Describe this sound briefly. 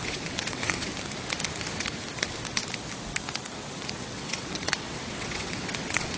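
Wood campfire crackling steadily with frequent sharp pops and snaps.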